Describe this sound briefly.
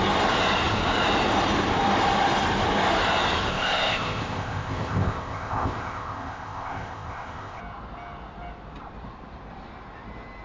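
Level-crossing warning bell ringing steadily as the barriers come down.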